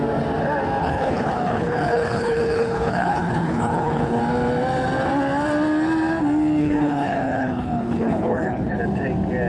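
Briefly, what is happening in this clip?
Dwarf race cars' motorcycle engines running in a race, several at once, their pitch rising and falling as they accelerate and lift through the turns.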